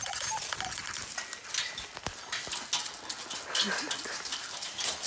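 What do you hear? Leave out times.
Husky whining in high, wavering cries that bend up and down in pitch.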